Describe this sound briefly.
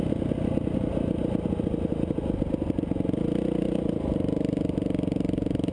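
Dirt bike engine running under way on a rough dirt trail, its pitch rising and falling with the throttle, heard from a camera riding on the bike, with clattering from the bumpy ride.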